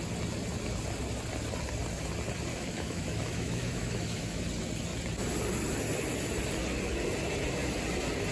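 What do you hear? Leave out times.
Rain pattering on a wet city street, with traffic running.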